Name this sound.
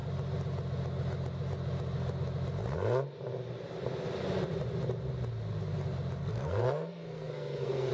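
car exhaust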